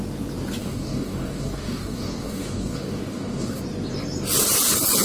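A steady low hum, with a loud rustle lasting about a second near the end.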